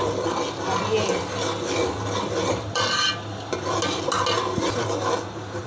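Metal ladle stirring a thick masala paste frying in oil in a metal pot, with a low sizzle; sharper scrapes and clinks of the ladle against the pot come about three and four seconds in.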